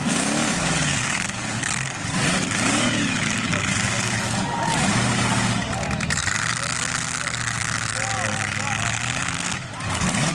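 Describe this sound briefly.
Several demolition derby cars' engines revving hard together, pitch rising and falling over a constant din as they drive and spin on the dirt.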